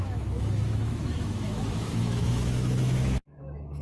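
A motor vehicle's engine running close by on the street, growing louder and peaking about three seconds in, then cut off suddenly.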